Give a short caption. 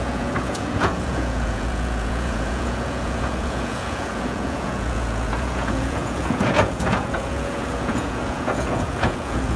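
Caterpillar E120B hydraulic excavator's diesel engine running steadily while it digs.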